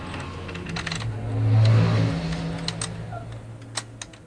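Light metallic clicks and taps of an open-end spanner and fingers on the paper-feed linkage of a small offset press, as the feed-pull setting is adjusted. Under them a low hum swells to its loudest about two seconds in, then fades.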